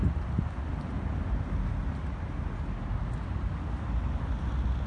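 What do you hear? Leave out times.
Outdoor background noise: a low, fluctuating rumble of wind buffeting the microphone, with road traffic beyond, swelling louder in a few stretches.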